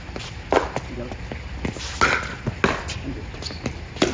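A pickleball rally: a plastic ball struck by paddles in four sharp, hollow pops, the first the loudest, spaced about a second apart.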